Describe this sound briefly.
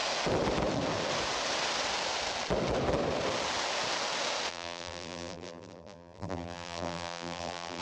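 Consumer fireworks (category 2 cakes and T2 single shots) firing in a dense, continuous barrage of bangs and crackling.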